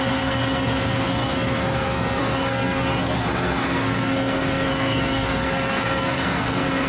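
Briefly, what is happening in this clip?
Steady hum of running industrial machinery.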